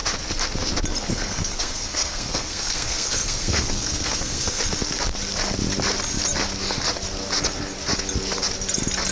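Footsteps crunching through snow in an irregular walking rhythm, with low rumbling from a handheld camera on the move. A steady low hum joins about halfway through.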